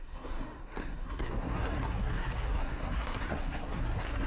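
Mountain bike rolling fast down a dirt and stone singletrack: tyres on loose ground, the bike rattling with a few sharp knocks, and heavy wind rumble on the bike-mounted microphone. It gets much louder about a second in as the bike picks up speed.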